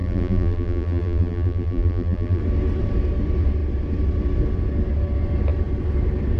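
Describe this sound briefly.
Pickup-truck bus driving at speed, heard from inside its open back: a steady, loud engine drone under road noise.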